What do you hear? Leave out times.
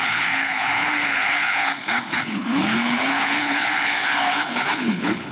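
Big-engined mud-bog truck running loud, its engine revved up and down several times.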